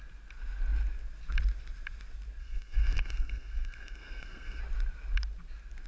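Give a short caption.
Wind buffeting a helmet camera's microphone during a snowboard run, with the board scraping and chattering over the snow.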